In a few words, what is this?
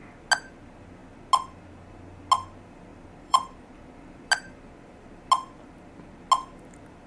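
metronome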